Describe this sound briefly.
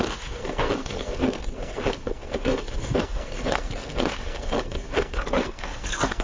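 Close-miked crunching and chewing of matcha-powder-coated ice, a dense run of irregular crisp crackles and crunches.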